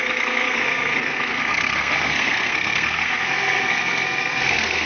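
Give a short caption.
Farmtrac 65 EPI diesel tractor engine running steadily.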